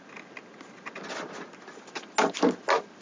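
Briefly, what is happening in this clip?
Light knocks and clicks of hands working on a veneered wooden tabletop: a cloth rubbed over the surface and a small metal hand plane handled on the wood.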